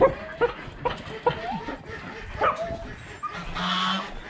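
Hunting dogs yelping excitedly as they are let out of their kennels: a quick string of short calls that bend up and down in pitch, with a longer, harsher call about three and a half seconds in.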